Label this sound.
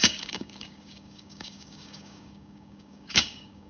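pedicure tool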